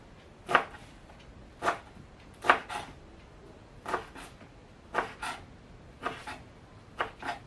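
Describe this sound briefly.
Kitchen knife chopping radish greens on a wooden cutting board.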